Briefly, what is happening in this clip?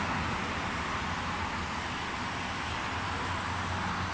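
Steady traffic noise from cars on a busy multi-lane highway: a continuous, even wash of tyres and engines with no single vehicle standing out.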